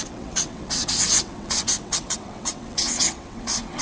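Felt-tip marker writing letters on a paper flip-chart pad: a quick, uneven run of short scratchy strokes.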